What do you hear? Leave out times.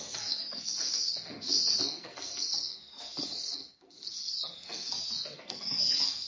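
Domestic pigeons calling.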